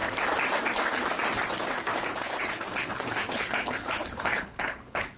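Audience applauding. The applause thins out near the end into a few separate last claps, then stops.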